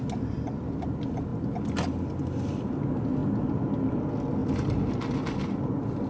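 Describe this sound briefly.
Steady low rumble of a car heard from inside the cabin.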